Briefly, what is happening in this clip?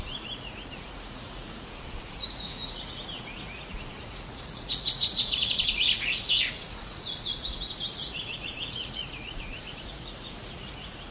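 A songbird singing.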